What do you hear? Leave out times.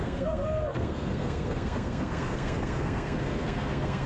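Small engine of a tracked motorised snow tug running steadily under load as it pulls a sled through snow, heard from the sled close behind with wind on the microphone.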